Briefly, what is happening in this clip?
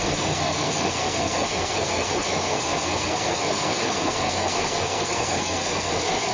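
High-speed exam-table paper roll machine running steadily: a loud, even mechanical whir and rattle from its rollers and drive.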